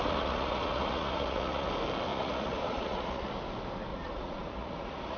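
Steady running noise of the Ultra Heavy-Lift Amphibious Connector prototype's engine, heard close beside its tracks, easing off slightly toward the end.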